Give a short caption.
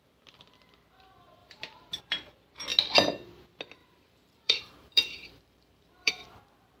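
A metal utensil clinking and scraping against a ceramic plate while mixing instant noodles.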